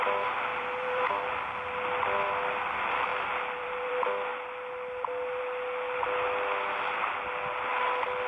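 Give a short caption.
WWV time signal on 10 MHz shortwave, heard through a portable radio's speaker under steady static hiss.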